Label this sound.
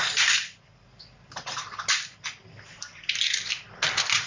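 object handling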